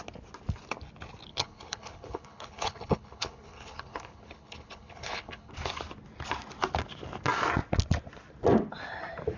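Small cardboard toy-car box being handled, with scattered clicks, light knocks and short rustles. A longer rustle comes about three-quarters through, and a sharp knock near the end as the box is set down on the table.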